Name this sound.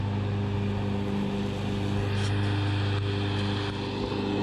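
riding mower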